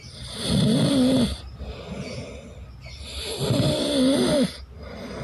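A sleeping young man snoring heavily: two loud snores about three seconds apart, with quieter breathing between them.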